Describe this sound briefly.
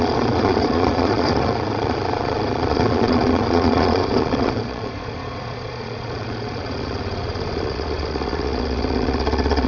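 High-speed rotor of an active-magnetic-bearing rig, delevitated at about 8000 RPM, running down on its backup (catcher) ball bearing: a loud, rapid mechanical rattle with many steady tones, slowly easing.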